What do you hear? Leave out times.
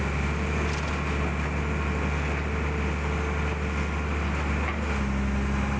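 Mitsubishi hydraulic excavator's diesel engine running steadily under working load while digging out a drain. Its drone stays even, and its tones shift in pitch several times as the arm and bucket move.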